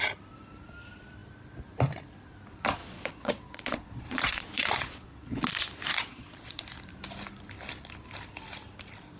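Sticky, putty-like slime being pressed and squeezed by hand, giving irregular clicks, crackles and air pops. The sharpest pop comes a little under two seconds in.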